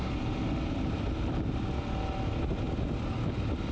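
Royal Enfield Scram 411's single-cylinder, air-cooled 411 cc engine running steadily at cruising speed, mixed with wind and road noise on the microphone.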